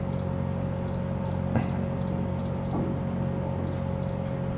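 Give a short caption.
Brother Innov-is BP1530L embroidery machine's touchscreen beeping faintly, one short high beep for each press of its arrow keys, as the embroidery design is nudged into position.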